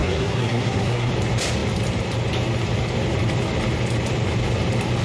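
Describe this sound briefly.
Vegetables frying in a sauté pan over a gas flame: a steady sizzle over a low hum, with a few sharp pops.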